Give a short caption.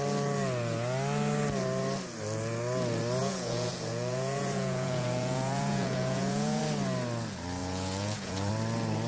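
Petrol string trimmer (whipper snipper) cutting long grass along a fence line. Its engine pitch keeps rising and falling as the throttle is worked and the line loads in the grass.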